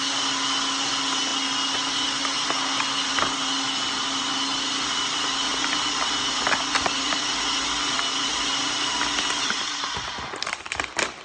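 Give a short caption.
Countertop blender running steadily while blending a fruit smoothie.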